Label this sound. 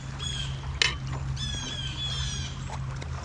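utensils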